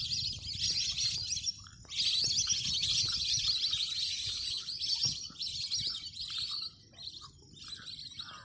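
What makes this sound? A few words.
birds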